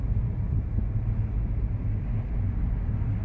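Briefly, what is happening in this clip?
Road noise of a moving car heard from inside the cabin: a steady low rumble of tyres, engine and wind that does not let up.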